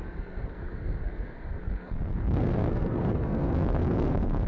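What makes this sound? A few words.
wind noise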